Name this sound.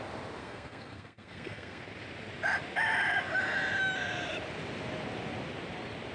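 ocean waves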